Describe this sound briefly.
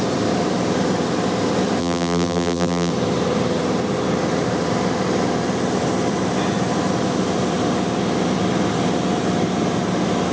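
Single-engine propeller aircraft in cruise: the engine and propeller make a steady, unchanging drone with several held tones, heard from inside the cockpit.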